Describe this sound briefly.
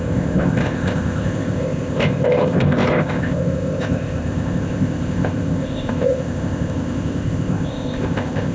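JCB 3DX backhoe loader's diesel engine running steadily under load with a steady whine while the backhoe arm digs and lifts soil.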